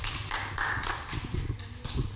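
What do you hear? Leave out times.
Footsteps on a stage floor.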